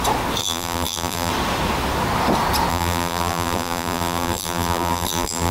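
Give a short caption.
Steel grooming scissors snipping the fur between a dog's paw pads in short, sharp snips at an irregular pace, some in quick pairs.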